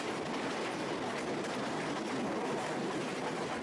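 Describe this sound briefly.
Sri Lankan passenger train running along the line, heard from an open carriage window: the steady running noise of wheels and carriages on the rails.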